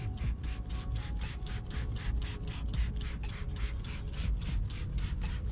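Rapid back-and-forth hand scrubbing on an aluminum semi-truck wheel wet with acid aluminum brightener, about five rubbing strokes a second.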